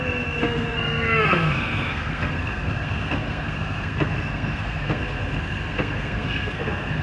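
A long, drawn-out human yawn that slides slowly down in pitch and drops away about one and a half seconds in, over the steady low rumble of a pickup truck's cab while driving. The rumble continues alone afterwards, with a few faint light ticks.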